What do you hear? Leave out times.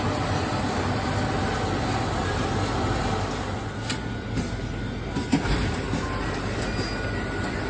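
Steady mechanical hum and whir of a Slurpee frozen-drink machine and the store's refrigeration.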